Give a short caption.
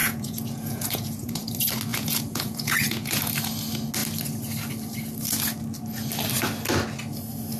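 Hands handling trading cards and their pack wrapper: scattered soft rustles and clicks.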